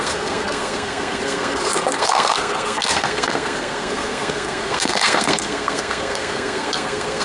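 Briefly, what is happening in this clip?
A hard plastic pistol holster being handled and worked at: a few short bursts of clacking and scraping as the hands try to open it, over a steady background hum.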